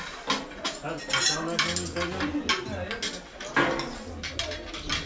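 Plates, dishes and metal cutlery clinking and clattering in many short, irregular knocks as a meal is served, with people talking in the background.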